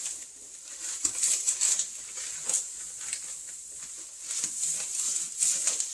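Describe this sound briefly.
Pine wood shavings and their plastic bag rustling and crinkling as the shavings are scooped out and poured into a wooden brooder crate as bedding.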